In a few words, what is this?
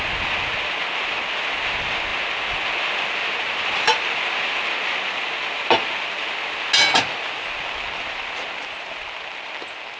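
rain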